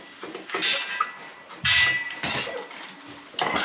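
Metal fittings and tools being handled: several sharp metal clinks and knocks, the loudest about two seconds in, some with a short ring.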